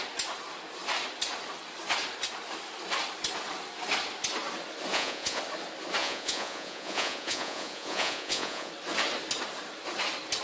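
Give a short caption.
QH-9905 paper boat tray forming and gluing machine starting up and running.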